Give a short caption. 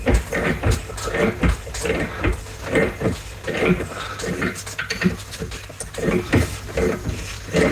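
Hand tool working against the piston of a rear brake caliper, winding the piston back into its bore.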